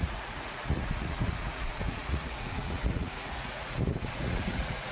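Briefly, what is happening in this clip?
Ballast water gushing out of a tank's air vent head and spilling across a steel ship deck as the tank is pressed full during a pressure test: a steady rush of water, with wind buffeting the microphone.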